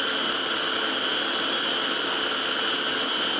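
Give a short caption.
Small electric food processor running steadily with a constant whir and a high whine, emulsifying a slow drizzle of oil into blended garlic and egg white.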